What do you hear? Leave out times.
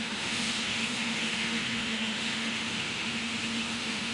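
Chicken breasts pan-frying in hot oil in a skillet, a steady sizzle, with a few light clicks of a fork against the pan as the pieces are turned.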